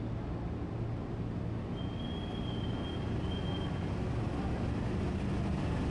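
Diesel locomotive hauling a container freight train, apparently fully loaded, approaching with a steady engine rumble that grows gradually louder. A faint high steady tone sounds briefly about two seconds in.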